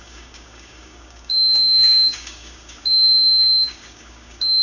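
Electric rice cooker beeping its finished signal: three high-pitched beeps, each just under a second long and about a second and a half apart, the first coming about one and a half seconds in. The beeping means the rice has finished cooking.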